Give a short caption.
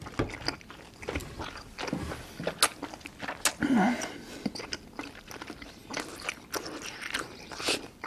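Close-miked mouth sounds of a person eating mouthfuls of Chapagetti black-bean instant noodles: chewing with irregular wet clicks and smacks, a few louder bites scattered through.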